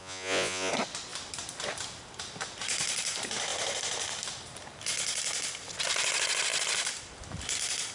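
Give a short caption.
Airsoft guns firing on full auto.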